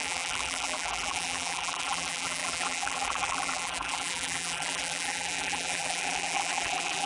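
Electric food processor motor running steadily at speed, blending labneh, feta, lemon juice and water into a smooth dip, with a steady hum.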